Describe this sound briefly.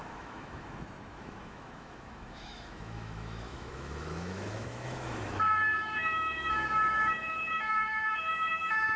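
Road traffic and a vehicle's engine revving up as it passes.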